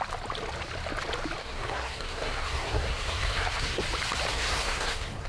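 Water sloshing and splashing as gravel is washed by swirling a round sieve in a shallow, flowing stream, with many small splashes over the steady run of the water.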